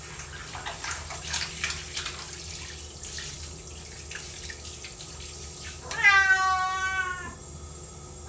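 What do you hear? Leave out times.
A domestic cat, frightened of water, meowing during its bath.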